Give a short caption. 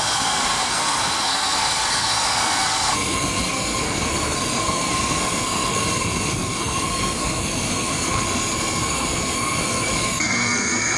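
Steady jet turbine whine and rush from an Antonov An-124 running on the ground, with several high whine tones held level.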